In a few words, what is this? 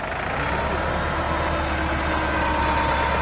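tractor engine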